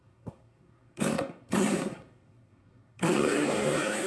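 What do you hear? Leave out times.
Handheld electric starter turning over a K&B 11cc (0.67 cu in) nitro outboard engine: two short blips.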